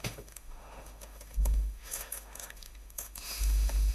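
Computer keyboard typing: a few scattered key clicks. Two short, low, muffled rumbles, one about one and a half seconds in and one near the end, are louder than the clicks.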